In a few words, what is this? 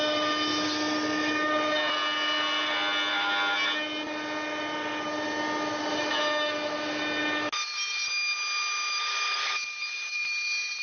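CNC router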